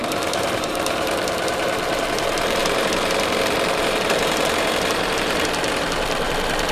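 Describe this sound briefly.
Bernina sewing machine with a walking foot stitching quilting lines through fabric and batting, running steadily in long runs with brief stops.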